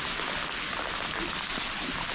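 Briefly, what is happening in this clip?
Steady rain falling, with many separate drops tapping on a surface.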